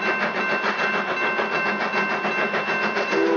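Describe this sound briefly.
Ashton six-inch three-chime steam whistle on a steam locomotive, blown long for a road crossing.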